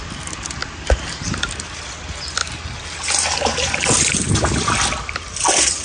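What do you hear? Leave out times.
Water splashing and sloshing at the water's edge in irregular surges.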